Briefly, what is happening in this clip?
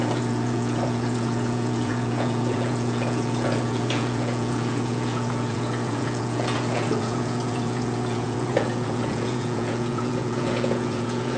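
Aquarium pump and filter running: a steady low hum with water trickling and splashing over it, and small drips and ticks now and then.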